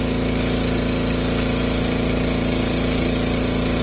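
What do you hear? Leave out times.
Craftsman gas pressure washer's small engine running steadily while driving the pump, with the hiss of the high-pressure spray hitting wet concrete.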